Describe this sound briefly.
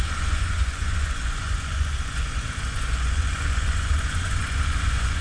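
A 2009 Harley-Davidson Dyna Super Glide's V-twin engine running steadily while cruising, under a heavy low wind rumble on the microphone.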